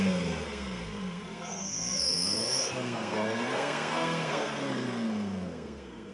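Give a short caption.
An off-road 4x4's engine revving up and down over and over.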